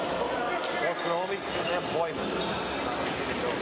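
A handball bouncing now and then on the hardwood floor of a sports hall, under faint voices of players calling out in the hall.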